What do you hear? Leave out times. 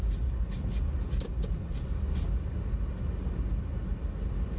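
Car driving on a snow-covered road, heard from inside the cabin: a steady low rumble of engine and tyres, with scattered small ticks.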